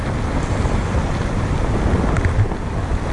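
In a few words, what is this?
wind noise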